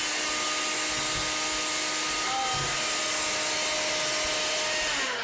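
NutriBullet personal blender motor running at full speed with a steady, loud whine as it blends a thick, chunky mix, then winding down near the end as the cup is released.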